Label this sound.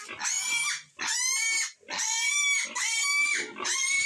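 piglet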